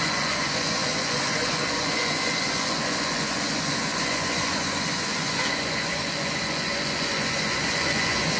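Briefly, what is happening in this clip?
Sawmill saw machinery running steadily while cutting wet logs, a constant mechanical drone with a high hiss.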